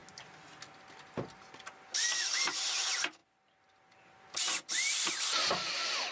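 Cordless drill-driver driving screws through a steel hinge into a timber gate rail: two runs, one of about a second and one of about two seconds, with the motor's pitch bending as each screw goes in. A sharp knock sounds about a second in.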